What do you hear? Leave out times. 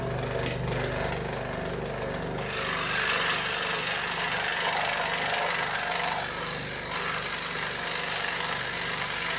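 Electric scroll saw starting up and running steadily, its reciprocating blade cutting 1/8-inch plywood.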